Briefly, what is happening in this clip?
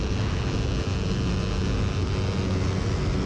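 Motorcycle engine running at speed while riding on a highway, with wind rushing past.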